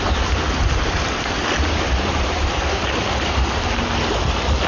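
Lakeshore ambience: a steady hiss of water with wind rumbling on the microphone, and a few faint light clicks.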